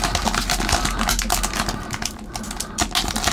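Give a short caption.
Foil wrapper of an Upper Deck Artifacts hockey card pack crinkling and tearing as it is peeled open by hand, with irregular sharp crackles.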